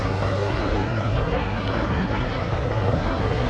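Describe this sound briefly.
Rotax 125 kart's single-cylinder two-stroke engine heard onboard at racing speed, its pitch rising and falling as the driver accelerates down the straights and lifts off for the corners.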